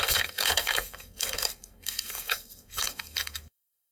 plastic toy foley
me messing around and making sounds with a plastic toy. recorded at my desk.
foley, hit, plastic, rustling, toy